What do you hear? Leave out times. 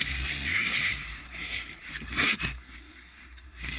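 Underwater noise picked up by a camera in a waterproof housing: water rushing and bubbling, with irregular knocks and bumps and a low rumble.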